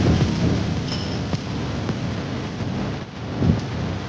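Wind buffeting the microphone outdoors: an irregular low rumble with gusts at the start and again near the end.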